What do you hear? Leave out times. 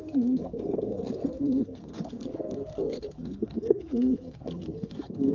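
Domestic pigeons cooing without a break, low repeated coos overlapping one another.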